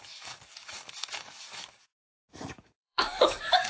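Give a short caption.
Paper banknotes rustling in short strokes as they are counted by hand.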